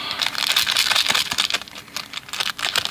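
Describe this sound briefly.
Foil ramen seasoning packet crinkling and rustling as it is squeezed and shaken out over a bowl of noodles.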